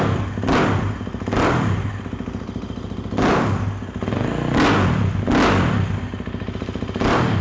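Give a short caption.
KTM 250 EXC-F's single-cylinder four-stroke engine running at idle and being revved with about nine quick throttle blips, each rising sharply and dropping back to idle. It is a test of the engine's sound after a start.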